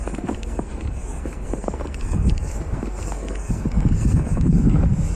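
Footsteps crunching on snow while walking, a steady run of short crunches. A low rumble on the microphone builds up in the second half.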